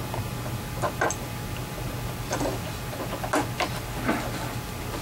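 A handful of faint, scattered clicks and taps of small model-aircraft linkage parts being fitted back together by hand, the sharpest about three seconds in.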